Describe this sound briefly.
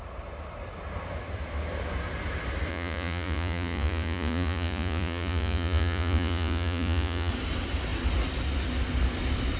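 Intermodal freight train passing close by behind an electric locomotive.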